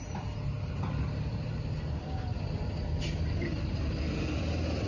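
Low, steady rumble of a bus engine running in street traffic, with a single short click about three seconds in.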